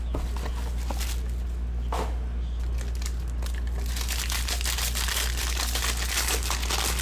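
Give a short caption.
Plastic wrappers of 2019 Bowman Chrome baseball card boxes and packs being crumpled and torn open by hand.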